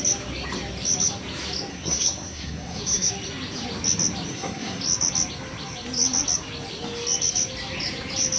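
A cricket chirping: short high-pitched chirps repeating about once a second, often in pairs, over faint steady background noise.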